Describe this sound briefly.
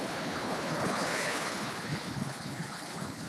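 Sea surf washing onto a sandy beach, with wind rushing on the microphone.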